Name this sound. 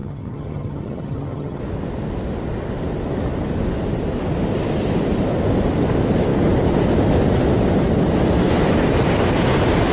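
ocean waves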